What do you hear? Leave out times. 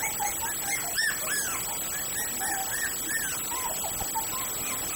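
Young puppies squeaking and whimpering as they jostle to nurse.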